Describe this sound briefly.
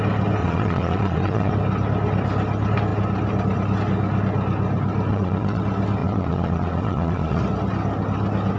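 Heavy diesel engine running steadily at close range, an even low engine note that holds without change.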